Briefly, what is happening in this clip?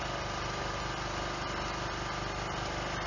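A small engine running steadily at a constant speed, with a few faint knocks over it.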